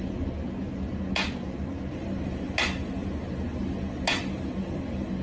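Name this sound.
metronome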